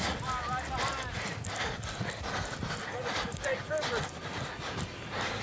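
Several people shouting encouragement over a run of quick, irregular thuds, with two short raised calls about a half and three and a half seconds in.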